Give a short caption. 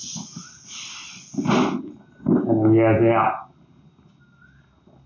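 Heavy canvas swag being handled and folded on a concrete floor.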